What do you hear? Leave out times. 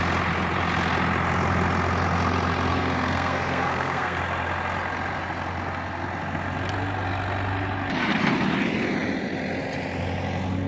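Preet 60 hp tractor's diesel engine running under load while pulling a kraha leveller blade through soil.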